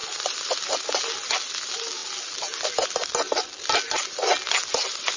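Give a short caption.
Fish roe and rice frying in a black iron wok: a steady sizzle, with the spatula scraping and clicking against the pan as it is stirred.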